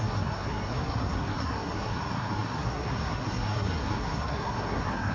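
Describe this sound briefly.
Steady low outdoor rumble with no speech, even in level.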